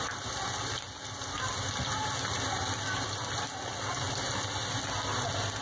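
Freshly added chopped onions sizzling steadily in hot oil in a kadhai.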